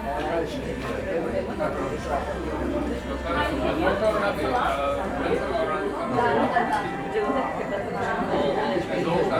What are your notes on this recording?
Tea and chocolate cake for $17, hmm, tourism has indeed fucked Iceland up these days! Waiting for Palli to show up for our first f2f convo in the 20 years of knowing each other! Networking!